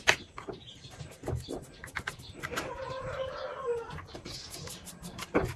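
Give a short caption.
Scattered clicks, taps and knocks of an old plastic box fan being handled and taken apart, its fan blade pulled off the motor shaft.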